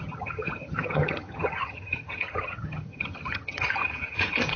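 Sea water sloshing and lapping against a small boat's hull, with scattered light knocks, and one louder sharp knock near the end.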